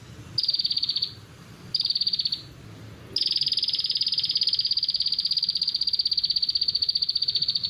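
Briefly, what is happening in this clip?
Belalang kecek katydid (bush cricket) stridulating.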